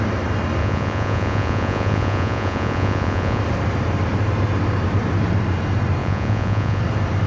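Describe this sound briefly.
Ship's engine-room machinery noise, loud and steady: a constant low drone with a rushing hiss over it.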